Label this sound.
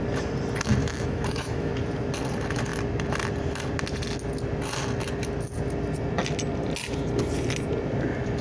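coins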